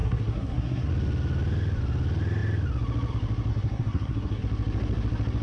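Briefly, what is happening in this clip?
CFMoto 400NK motorcycle's parallel-twin engine running while riding slowly over a rough dirt lane, picked up close from the rider's position.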